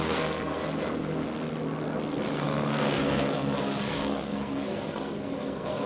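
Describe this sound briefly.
Propeller aircraft piston engines running on a carrier deck, a steady multi-tone engine drone whose pitch shifts as the planes rev.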